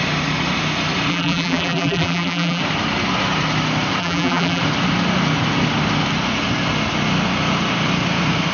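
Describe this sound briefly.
Norwood Frontier OS-27 manual bandsaw mill running, its gasoline engine driving the band blade with a loud, steady drone.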